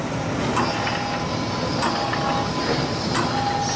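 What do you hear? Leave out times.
Full automatic wire mesh panel welding machine running.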